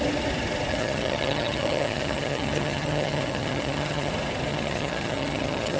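Steady running noise of a vehicle: an even hiss with a few faint constant tones and no distinct impacts.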